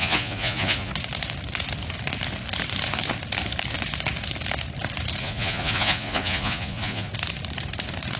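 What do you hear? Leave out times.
Large wood bonfire burning hard, crackling and popping irregularly, with many sharp snaps over a steady low rushing noise.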